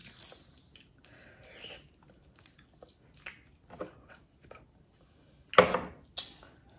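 Boiled crawfish being peeled by hand close to the microphone: scattered small cracks and crunches of the shell with wet, squishy sounds of the meat. The loudest crack comes a little after five seconds in, with another just after.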